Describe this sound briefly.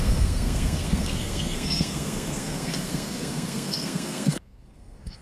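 Outdoor ambience.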